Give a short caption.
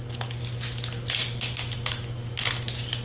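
3M double-sided tape being peeled and laid onto a paper piece, with the paper handled and pressed down: intermittent rustling and crinkling.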